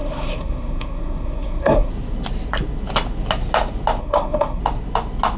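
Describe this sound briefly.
Trading cards and their packaging handled on a table: scattered sharp knocks and taps.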